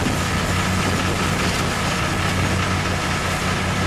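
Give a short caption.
Engine-driven high-pressure fire pump running steadily under load.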